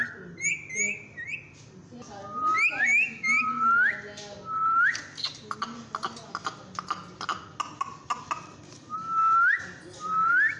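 Rose-ringed parakeet whistling: a series of short rising whistle notes, each sweeping sharply up at its end, mixed with a few short high chirps. A quick run of sharp clicks comes in the middle.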